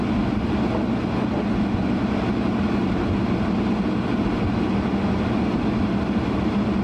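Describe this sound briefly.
Honda CR-V's defroster fan running full blast, a loud steady blowing noise in the car's cabin mixed with engine and road noise as the car drives.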